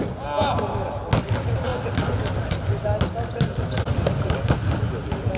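Several basketballs bouncing on an indoor court, irregular sharp bounces several times a second, echoing in a large empty arena. Players' voices are heard among them.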